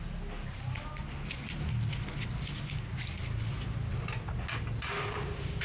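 Light clicks and taps of small items being handled by hand, with a short rustle about four and a half seconds in, over a low steady hum.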